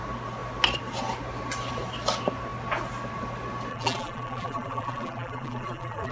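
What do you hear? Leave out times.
Hands working raw chicken pieces in seasoned flour in a plastic bowl: faint soft squishing and rustling, with a few light taps, over a steady faint hum.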